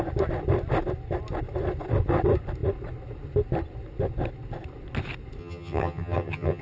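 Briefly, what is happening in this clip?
Old Jeep going down a rough, overgrown trail.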